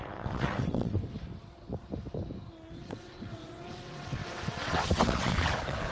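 Radio-controlled helicopter flying overhead, its rotor and motor tone wavering in pitch as it manoeuvres. The tone is faint in the middle and grows louder about five seconds in as the helicopter comes nearer. Wind buffets the microphone throughout.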